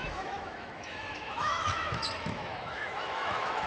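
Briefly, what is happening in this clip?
Volleyball rally on a hardwood court: sneakers squeak.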